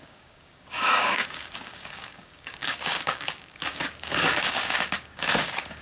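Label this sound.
plastic wrap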